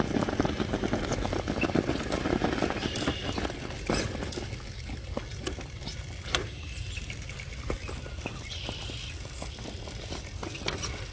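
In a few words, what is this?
RC crawler tires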